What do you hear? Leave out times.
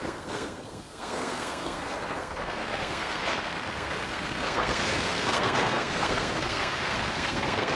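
Wind rushing over the microphone of a camera carried by a downhill skier, mixed with skis hissing and scraping over packed snow.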